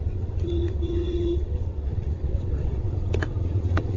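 Heavy cleaver scraping along a silver carp and striking the wooden chopping block, with three sharp knocks in the second half. Under it runs a steady rumble of street traffic, and a vehicle horn toots twice briefly about a second in.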